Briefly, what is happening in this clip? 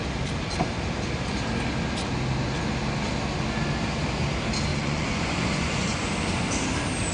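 Loaded truck's engine running steadily as it rolls slowly down a ferry's ramp, over a continuous low rumble.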